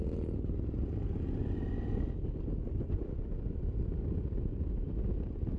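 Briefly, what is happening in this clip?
Yamaha MT-01's 1670 cc air-cooled V-twin engine running at road speed, heard from the rider's seat.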